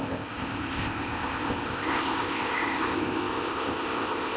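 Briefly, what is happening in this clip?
Small crawler bulldozer's diesel engine working under load as it pushes tipped rubbish downhill.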